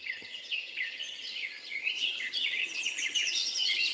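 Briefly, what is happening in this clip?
Several songbirds singing and chirping together, in dense overlapping spells with short lulls, over a faint steady background hiss.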